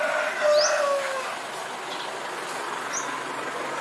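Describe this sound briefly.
Roadside outdoor ambience: a bird chirping in short high notes at intervals.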